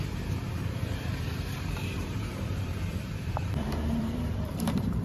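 Steady low rumble with a few light clicks; a faint steady hum joins about three and a half seconds in.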